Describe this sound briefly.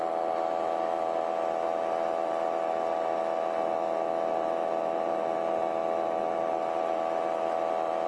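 Paramotor engine running steadily in flight, a constant drone.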